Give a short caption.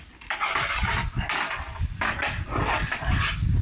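A billhook and a sword clashing against each other and striking a shield in a sparring bout: an irregular run of sharp metallic clanks and knocks, with clattering between them.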